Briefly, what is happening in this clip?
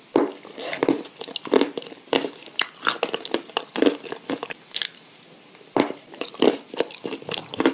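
A person biting and chewing crunchy, dry blocks of edible clay close to a clip-on microphone.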